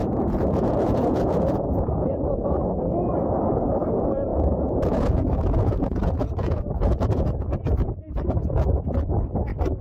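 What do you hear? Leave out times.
Strong hurricane wind buffeting the phone's microphone.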